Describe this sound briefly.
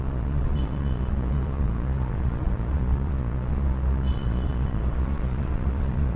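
Steady outdoor city ambience, mostly a low traffic rumble, with a few faint short high tones now and then.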